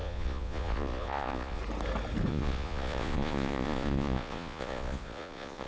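Mountain bike being ridden over a rough trail: wind buffeting the microphone, tyres rolling over the ground, and the bike knocking and rattling over bumps at irregular moments.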